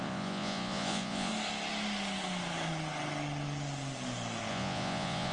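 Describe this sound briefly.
Super Farm class pulling tractor's diesel engine running hard under full load while pulling the sled.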